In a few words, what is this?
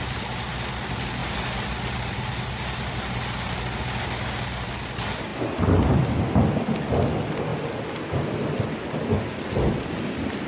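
thunderstorm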